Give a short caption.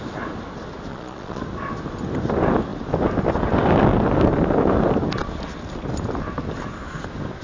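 Footsteps on thin snow.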